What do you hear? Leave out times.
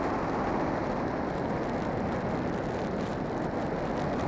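Steady rush of airflow and motor noise on a camera riding aboard a Multiplex Blizzard RC plane in flight.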